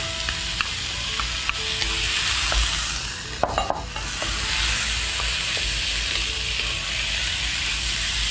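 Diced onion, mushroom slices and chopped scallion whites sizzling in oil in a wok, stirred with a wooden spatula that scrapes and taps lightly against the pan. The sizzle grows louder a little past halfway.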